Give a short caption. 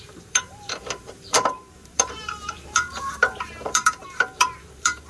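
Socket wrench on a long extension working the nut of a Suzuki APV's front stabilizer link, fitted to cure a light creaking from the front: a series of irregular, sharp metallic clicks and clinks.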